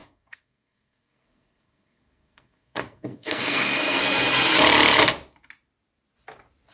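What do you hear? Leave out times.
Cordless drill-driver running the air filter housing lid screws home.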